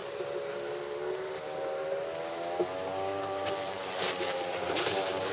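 Polaris MSX 140 personal watercraft's freshly rebuilt two-stroke engine running under way and being broken in, its pitch rising and then falling in the middle. A few sharp knocks come near the end.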